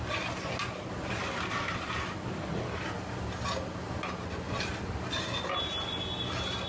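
Long metal spatula stirring thick chicken marinade in a large metal pot, scraping and clinking against the pot walls with irregular sharp scrapes, over a steady low hum. A thin high whistle joins for a couple of seconds near the end.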